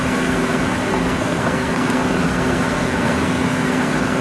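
Steady mechanical hum over an even background noise, unbroken.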